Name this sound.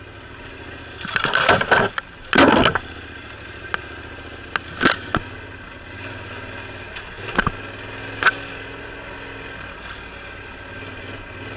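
motorcycle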